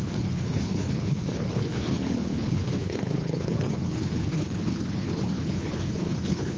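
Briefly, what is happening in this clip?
Dense crowd of small motorcycles and scooters idling and riding slowly past, their many engines blending into one steady, loud drone.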